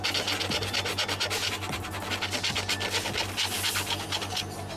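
Scratch-off lottery tickets being scratched, the coating rubbed off in many quick, rapid strokes.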